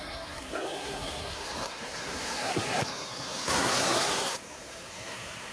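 Sea waves breaking on a beach in rough surf, with wind on the microphone; a louder rush of water comes about four seconds in, then it settles quieter.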